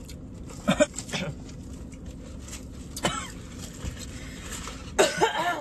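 A woman coughing in short bursts, about a second in and again around three seconds, then breaking into a short burst of laughter near the end.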